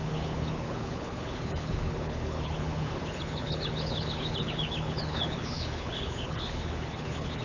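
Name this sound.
songbird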